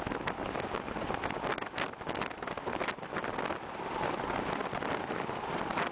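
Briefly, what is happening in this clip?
Strong storm wind rushing and buffeting the microphone, with heavy seas and spray washing over the deck of a very large crude carrier. A steady, loud rush, broken by short, harder gusts now and then.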